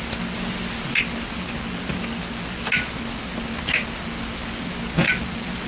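Five short, sharp clicks at uneven intervals, a second or more apart, as fingers press and tap the top edge of a closet door at its light-switch sensor.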